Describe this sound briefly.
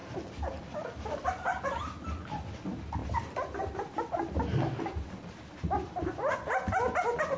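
A litter of two-week-old Bernese Mountain Dog puppies whimpering and squeaking: many short, high calls overlap in bouts, with brief lulls between them.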